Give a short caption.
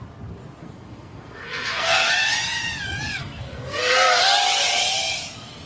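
iFlight Nazgul V2 FPV quadcopter's brushless motors and propellers, picked up by the DJI O3 Air Unit's onboard microphone.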